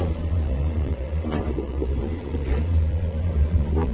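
Tracked excavator's diesel engine running with a steady low rumble, with four brief knocks as the bucket works the bulk cargo in the ship's hold.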